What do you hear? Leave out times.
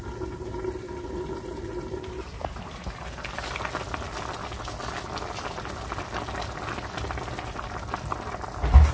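A meat, potato and carrot stew sizzling and bubbling in a frying pan.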